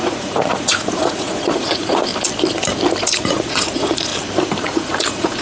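Mouth noises of a man chewing rice and curry, with irregular wet smacks and sharp clicks, close to the microphone.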